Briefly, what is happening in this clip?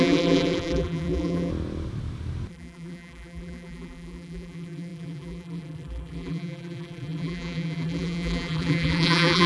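Rally motorcycles riding past one after another at a creek crossing.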